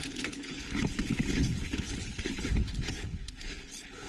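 Mountain bike riding over rough, rocky trail: irregular knocks and rattles from the tyres and bike hitting rocks, over a steady rush of riding noise, busiest about a second in.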